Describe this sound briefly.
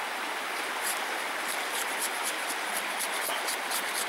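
Steady rush of flowing river water.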